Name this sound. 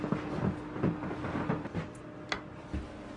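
door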